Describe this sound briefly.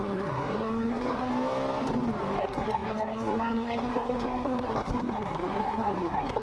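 Peugeot 106 Group N rally car's four-cylinder engine heard from inside the cabin, driven hard at high revs.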